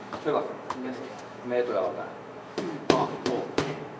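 Boxing gloves striking hand-held pads: a quick run of about four sharp smacks in the last second or so, the second one the loudest.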